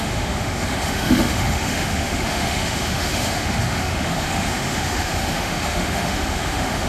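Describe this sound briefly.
Sea waves washing against the rocks of a breakwater: a steady rush of surf with a deep low rumble, no single wave standing out.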